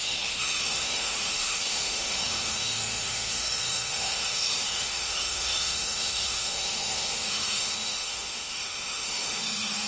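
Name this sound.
table saw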